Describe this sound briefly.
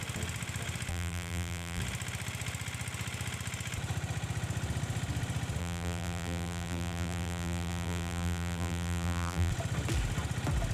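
A small river boat's engine running steadily underway, heard from on board, with wind and water noise over it.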